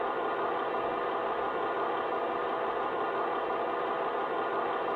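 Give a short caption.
A model locomotive's DCC sound decoder playing a Class 43 Warship's diesel engine idle through its onboard speaker.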